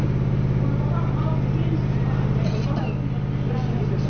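A loud, steady low mechanical hum with a fast, even pulse, like a motor running, with faint voices behind it.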